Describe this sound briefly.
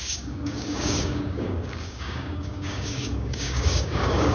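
Flat paintbrush spreading glue across a sheet of wallpaper in repeated short strokes, each a soft swish and rub of bristles on paper, over a low steady hum.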